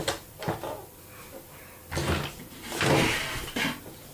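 Plastic parts of a Transformers action figure being handled: a few short clicks and knocks, then two longer rubbing, shuffling sounds about two and three seconds in.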